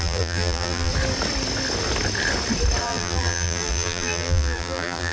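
Insects trilling steadily in a thin, high, unbroken tone, over an uneven low rumble from the moving microphone.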